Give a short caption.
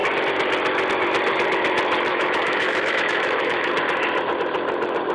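Jawa 50 Type 20 moped's small single-cylinder two-stroke engine running steadily at idle.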